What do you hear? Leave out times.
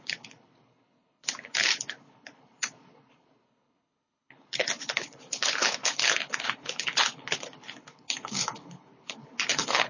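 Close-up chewing of sugar-coated peach gummy rings, with the sugar crust crunching between the teeth.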